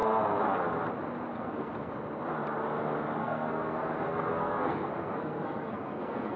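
Yamaha RX two-stroke single-cylinder motorcycle engine running under way: held at a steady pitch, easing down about half a second in, then pulling steadily again for a couple of seconds midway, over road and wind noise.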